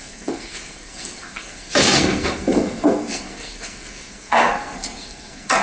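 A few sharp kitchen knocks and clatters, like utensils or cookware being set down and handled. The loudest comes about one and a half seconds in, with three more knocks and a few lighter taps after it.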